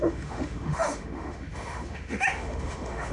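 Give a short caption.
Two-week-old rough collie puppies whimpering and squeaking.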